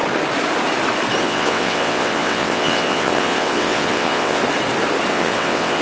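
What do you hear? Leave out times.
Creek water rushing steadily over rocks in shallow rapids.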